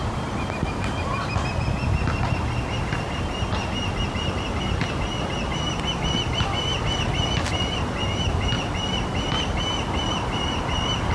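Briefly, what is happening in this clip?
Osprey calling from its nest.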